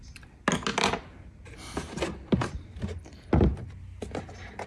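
A handful of short clicks and knocks of hard plastic as a motorcycle lower fairing is handled and a small part is pulled out of it. The loudest knock comes about three and a half seconds in.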